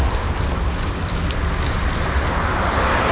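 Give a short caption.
Wind buffeting the microphone of a camera on the move, a steady low rumble.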